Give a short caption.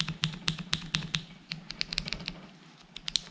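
Spinning reel handle being worked by hand.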